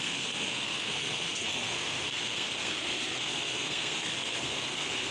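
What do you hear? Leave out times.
Hail and heavy rain falling steadily on a conservatory roof and glass, heard from inside the conservatory.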